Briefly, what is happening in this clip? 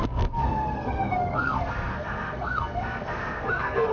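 Police car siren cycling through its tones.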